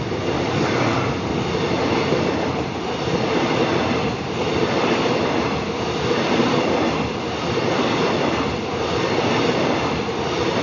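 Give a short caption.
A CRRC CDA5B1 (QSY) diesel-electric locomotive passes close by at speed.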